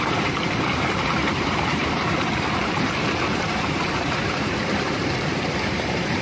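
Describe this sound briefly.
Shallow mountain stream rushing and splashing over rocks in small cascades, a steady rush of water.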